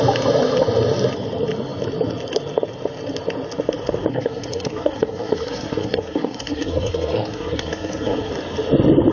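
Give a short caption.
Underwater water sound: a steady bubbling, gurgling rush with scattered sharp clicks.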